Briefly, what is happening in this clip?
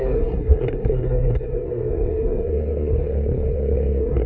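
Exhaust of a Jaguar F-Type R's supercharged 5.0 V8, heard right at the tailpipes while driving. The engine note rises and falls repeatedly through acceleration and gear changes.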